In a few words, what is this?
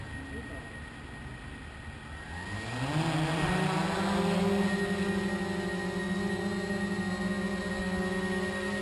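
drone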